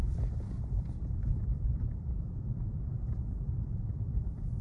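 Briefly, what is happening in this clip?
Road and tyre rumble inside the cabin of a Tesla Model 3 driving slowly in town, steady, with an occasional bump.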